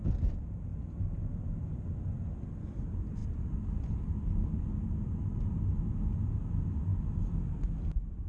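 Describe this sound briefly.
Road and engine noise inside a moving car's cabin.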